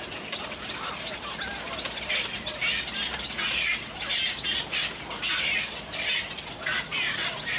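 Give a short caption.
Birds calling around the nest.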